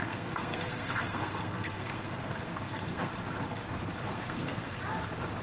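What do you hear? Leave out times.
Bosch WAT28370GB washing machine in its final rinse: the drum turns and water sloshes and splashes around the laundry, over a steady low hum.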